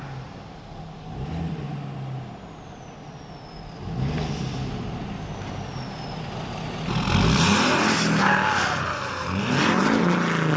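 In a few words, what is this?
pickup truck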